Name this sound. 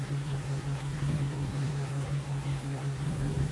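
white noise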